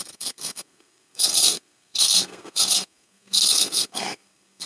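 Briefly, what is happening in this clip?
Person Special Solingen straight razor scraping through lathered beard stubble in a series of short, crisp strokes on the first pass of the shave.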